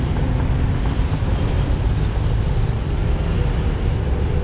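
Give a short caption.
Boeing 777-300ER's GE90 turbofan engines heard from a distance as the airliner rolls out and turns on the runway after landing: a steady low rumble.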